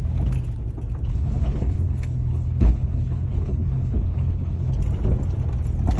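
2001 Jeep Cherokee's 4.0-litre straight-six pulling steadily in four-wheel-drive low range up a loose gravel hill. The tyres crunch over the gravel with scattered clicks and a sharper knock about three seconds in.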